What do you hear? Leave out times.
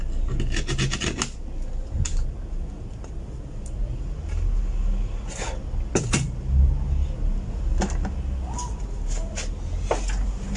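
Thin pick scraping leftover broken LCD glass and adhesive off the edges of a smartphone's frame, in quick repeated strokes.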